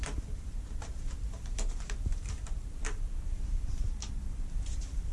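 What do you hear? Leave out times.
A cat playing at a sisal scratching post, its claws and paws making irregular sharp clicks and light taps as it reaches and bats at a dangling toy, over a steady low rumble.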